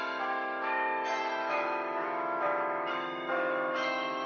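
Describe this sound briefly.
Ringing bell tones.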